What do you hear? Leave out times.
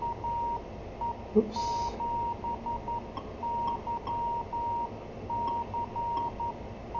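Amateur radio repeater's Morse-code identifier: a steady tone of about 1 kHz keyed in dots and dashes that read as the call sign VE7YCR, heard over radio hiss.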